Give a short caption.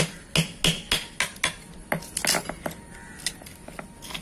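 Metal hammer tapping a punch held against a drum brake shoe, fixing an oversized lining onto the shoe.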